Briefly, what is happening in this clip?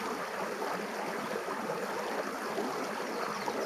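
Shallow river rapids running over rock ledges: a steady rush of water.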